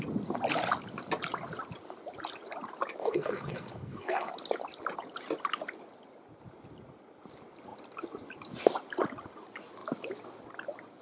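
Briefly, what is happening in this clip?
Shallow water splashing and dripping in irregular bursts as a hand net is swept through a creek and lifted out, with a few louder splashes and short quieter spells.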